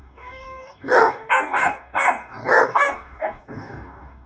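Vizsla puppy giving a short whine, then a quick run of about seven high-pitched yapping play barks.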